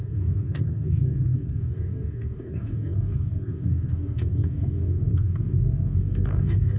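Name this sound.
bus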